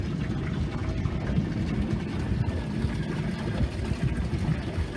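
Low, uneven rumbling background noise with no distinct events.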